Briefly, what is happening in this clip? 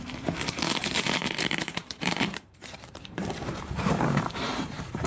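Foil bubble-insulation wing bags crinkling and rustling as they are handled and pulled from a packed crate.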